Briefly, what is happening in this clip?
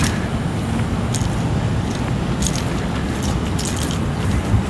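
Footsteps and handling noise as someone walks with the camera across pavement and grass: irregular light crunches and clicks over a steady outdoor hiss.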